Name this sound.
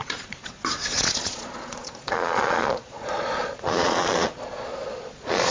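eating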